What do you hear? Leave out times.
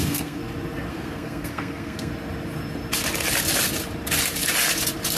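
Metal baking tins knock a few times as they are pulled from the oven.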